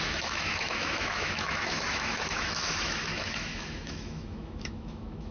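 Audience clapping, loudest at first and dying away about four seconds in.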